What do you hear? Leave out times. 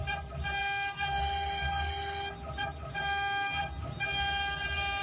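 CNC router spindle whining at a steady pitch while its bit engraves letters into an MDF sheet.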